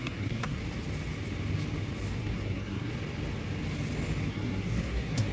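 Steady low background rumble, with a few faint plastic clicks as the steering-wheel switch panel is pressed down into place in the wheel. The sharpest click comes near the end.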